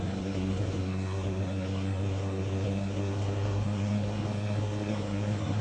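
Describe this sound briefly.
Motorcycle engine running steadily at a constant cruising speed, a low even hum, with wind and road noise over it.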